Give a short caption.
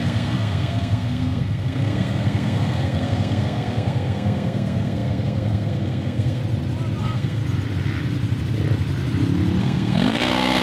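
Side-by-side UTV engines running and revving as the machines drive in circles on loose dirt.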